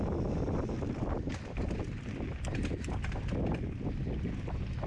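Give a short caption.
Wind buffeting the microphone and tyres running over a dirt trail during a fast mountain-bike ride.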